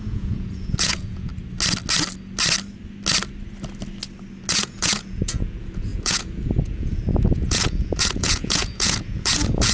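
Airsoft guns firing in a back-and-forth exchange: about twenty sharp snapping cracks at irregular intervals, some in quick pairs, coming faster in the second half.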